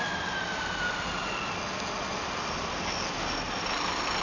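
MAX light rail train running along the street with a faint electric whine that slowly falls in pitch over the first couple of seconds, over steady traffic noise. About four seconds in, a city bus passing close adds louder engine and road noise.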